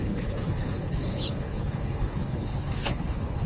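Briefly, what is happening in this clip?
Small birds chirping.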